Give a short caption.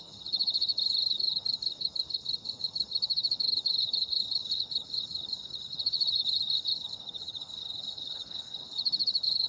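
A summer-night insect chorus in grass.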